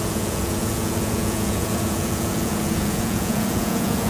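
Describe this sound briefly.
New Holland combine harvester running while parked, its engine and threshing machinery humming steadily as the unloading auger discharges wheat grain onto a tarpaulin with a steady hiss.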